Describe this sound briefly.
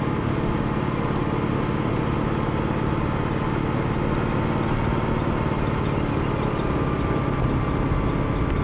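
A vehicle's engine running steadily while driving slowly along a paved road.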